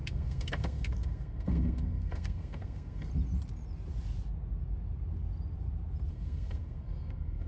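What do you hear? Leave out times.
Car engine running under load in snow, with steady low engine notes under a loud rushing hiss.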